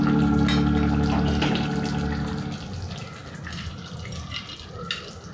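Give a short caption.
Thick potato curry simmering in a pan, its bubbles popping now and then as scattered small wet pops.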